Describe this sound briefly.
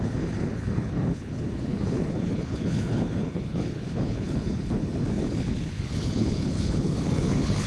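ATV (four-wheeler) engines running and revving as the quads spin their wheels in snow on ice.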